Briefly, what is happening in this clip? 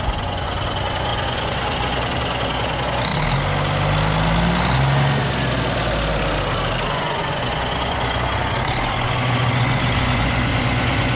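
Diesel engine of a 1992 Ford LTL9000 dump truck running.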